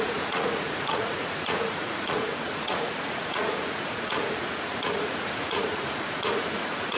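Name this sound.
hand tool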